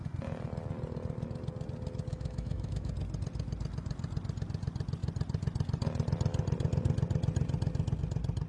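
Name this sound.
motorcycle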